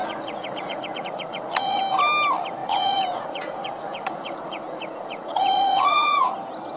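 Whooper swans calling: repeated bugle-like honks, some in pairs that rise at the end, over a steady run of quick high chirps from smaller birds. Two sharp clicks come through in the first half.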